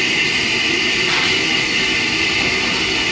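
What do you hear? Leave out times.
SR Schools class steam locomotive No. 926 hissing steadily as steam escapes around its wheels, with a low rumble underneath.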